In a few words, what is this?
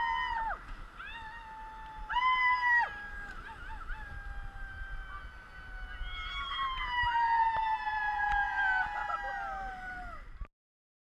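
howling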